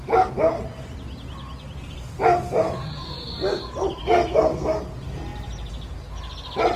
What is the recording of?
Soundscapes > Nature
Birds (and dogs)
Date and Time: 29th april, 2025 at 7:51 pm Location: Moreira do Lima, Ponte de Lima Sound type: Soundmark – natural sound in the countryside Type of microphone used: Iphone 14 omnidirectional internal microphone (Dicafone was the application used) Distance from sound sources: Radius 50 meters